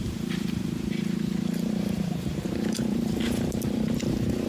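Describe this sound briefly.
Close-up eating sounds: chewing and lip-smacking on grilled meat, with scattered sharp crunches and clicks.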